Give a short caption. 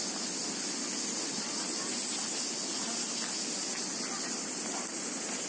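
Steady outdoor ambience: an even, high-pitched hiss over a lower, softer rushing noise, with no single sound standing out.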